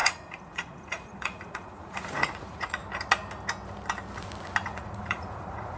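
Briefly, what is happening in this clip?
Hand ratchet wrench clicking in quick runs, with metal clinks, as exhaust header bolts are turned.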